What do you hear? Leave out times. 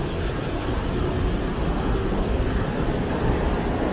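Steady city road traffic: car and bus engines and tyres running past.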